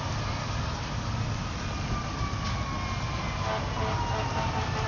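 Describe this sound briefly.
A distant emergency-vehicle siren wailing faintly.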